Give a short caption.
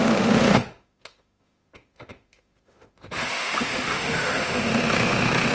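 A TackLife 12-volt cordless mini reciprocating saw with a 12-inch pruning blade cutting into a thick block of wood: a steady motor whine over the rasp of the blade.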